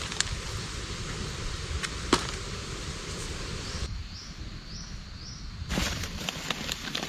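Dry leaf litter and twigs rustling and snapping under gloved hands picking in forest undergrowth, with scattered sharp clicks, one louder snap a little after two seconds. In a quieter stretch in the middle, four short high chirps repeat about twice a second, then the rustling resumes.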